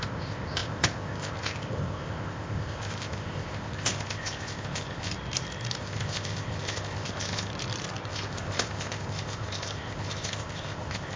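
Small phone parts and tools being handled: scattered light clicks and ticks over a steady low hum.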